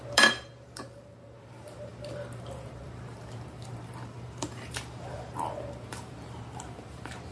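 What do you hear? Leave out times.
Close-up chewing and eating sounds.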